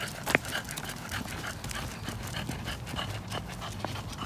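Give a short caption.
A small dog panting rapidly and evenly as it trots on a leash.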